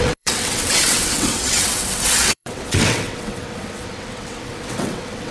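Cardboard product boxes being handled and shifted, with scuffing and light knocks, and one sharp thump about three seconds in as a box is set down. The sound drops out briefly twice.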